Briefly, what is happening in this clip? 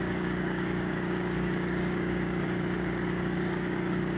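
Motorcycle engine and exhaust running at a steady cruise, holding one even pitch throughout, with wind rushing over the microphone.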